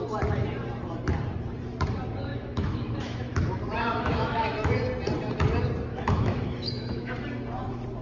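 A basketball being dribbled on a gym court, a bounce every half second to second, amid voices of players and spectators.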